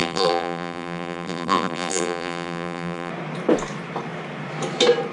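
A handful of light, sharp clicks and knocks of glass canning jars being handled and set on a countertop, spread over a few seconds, above a faint steady low hum.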